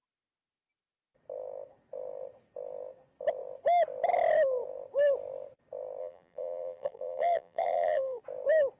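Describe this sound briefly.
Mixed recorded calls of spotted doves, red collared doves and zebra doves.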